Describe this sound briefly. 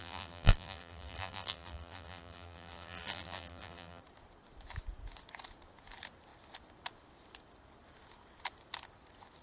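Rubik's cube being turned fast by hand during a solve: its plastic layers click and clack in quick, irregular runs of sharp snaps.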